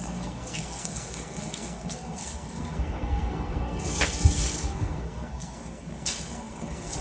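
Window air conditioner running with a steady hum and rushing air, with rustling and a few handling bumps over it.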